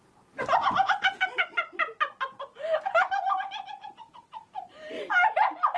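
Children laughing hard in long runs of rapid, high-pitched giggles, starting about half a second in.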